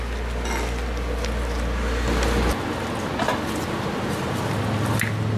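Soft squishing as a rubber-bulb baster draws old brake fluid out of the master cylinder reservoir. After a cut, a few light metallic clicks as a pick works the rubber boots off the brake caliper slide pins.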